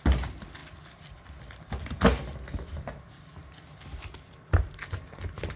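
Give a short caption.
Kittens play-fighting: soft thumps as they pounce and land, with scuffling and claws scrabbling on the fabric of a cushioned floor chair.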